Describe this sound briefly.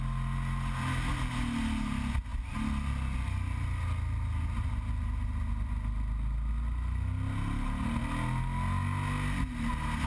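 Yamaha TDM 900's parallel-twin engine running under way, its revs rising and falling through the curves, with a few brief dips in the sound.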